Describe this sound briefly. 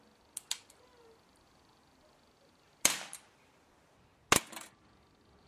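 A few sharp clicks as the Smith & Wesson 586 CO2 air revolver is loaded and readied.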